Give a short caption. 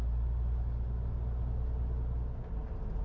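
Heavy truck's diesel engine and road noise while driving.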